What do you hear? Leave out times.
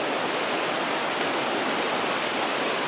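Steep mountain creek cascading over rocks, a steady rushing of water.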